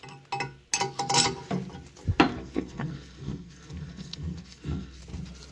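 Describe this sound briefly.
Steel parts clinking and tapping against a cast-iron small-block Chevy cylinder head as a hardened exhaust valve seat is set in place and a steel pilot rod is worked into the valve guide, in irregular sharp clicks.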